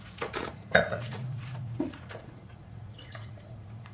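Wet mouth sounds of wine being tasted: a few small slurps and swishes as the sip is worked around the mouth, then faint spitting into a small tasting cup near the end.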